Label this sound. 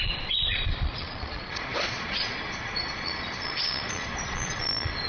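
bird, river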